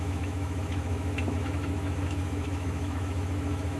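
Steady low background hum, with a few faint light clicks and ticks of pliers working a fuel hose off a small engine's carburetor.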